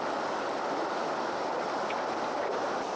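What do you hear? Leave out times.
Yellowstone River current rushing over shallow riffles, a steady even rush of moving water.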